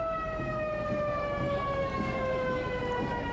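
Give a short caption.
A fire engine's mechanical siren winding down: one long, slow fall in pitch after a rise just before, coasting rather than cycling.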